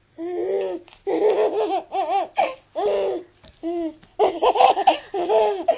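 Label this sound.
baby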